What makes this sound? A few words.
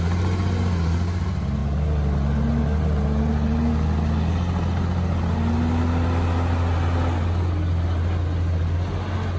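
bulldozer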